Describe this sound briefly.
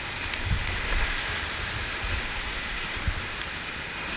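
Whitewater rushing steadily through a steep rapid, heard up close from a kayak, with irregular dull low thumps.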